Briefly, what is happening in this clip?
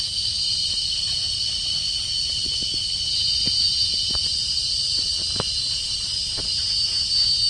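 Steady high-pitched insect chorus buzzing without a break, with a few faint ticks scattered through it.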